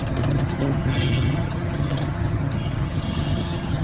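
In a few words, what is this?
room ambience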